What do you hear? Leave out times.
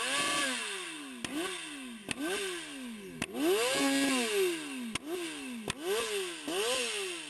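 Motorcycle engine revved over and over.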